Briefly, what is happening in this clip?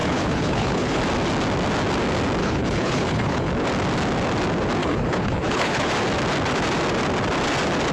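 Wind buffeting the microphone on a moving motorcycle, a loud steady rush with the motorbike's engine and road noise under it.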